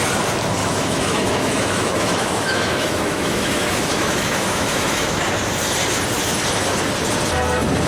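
Freight cars rolling past on the rails with a steady rumble and clickety-clack of wheels over the track. Near the end a diesel locomotive horn comes in and holds a steady chord.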